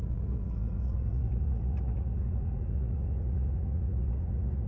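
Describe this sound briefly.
Diesel engine of a snow-clearing vehicle running steadily under load, its pitch shifting a little now and then.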